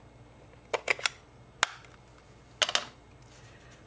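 Light taps and clicks of rubber stamping: an ink pad dabbed onto a stamp held in a plastic stamping tool, and the tool's lid pressed and lifted. There are three quick taps about a second in, one sharp click near two seconds, and another short cluster near three seconds.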